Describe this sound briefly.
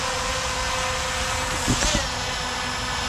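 Quadcopter fishing drone flying in and hovering, its propellers making a steady buzz of several tones.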